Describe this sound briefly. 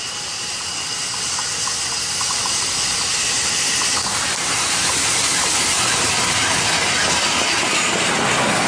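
A train passing.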